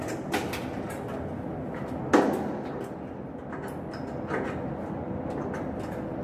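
Metal clinks and knocks from hand tools and bolts at the blower fan motor's mounting as it is fitted, with one sharp clank about two seconds in. A steady machinery hum runs underneath.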